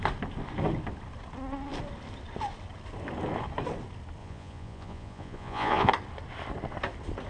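Packs being lifted out of an aluminum canoe: scattered knocks, scrapes and rustles of gear against the hull, with the loudest knock about five and a half seconds in. A fly buzzes past briefly about one and a half seconds in.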